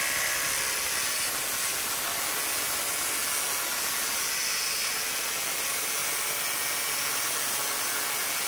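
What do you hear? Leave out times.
Angle grinder's cutting disc grinding through a metal watch case and crystal, a loud, steady, high-pitched grinding.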